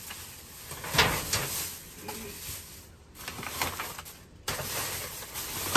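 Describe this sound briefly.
Plastic trash bags rustling and being shifted about inside a metal dumpster.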